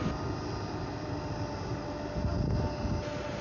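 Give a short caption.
Diesel engine of a JCB 3DX backhoe loader running steadily while it digs and loads soil into a tractor trolley, with several louder rumbling bursts and a few sharp clanks.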